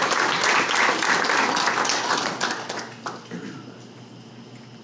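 Audience applauding, a dense patter of many hands clapping that dies away about two-thirds of the way through, leaving quiet room noise.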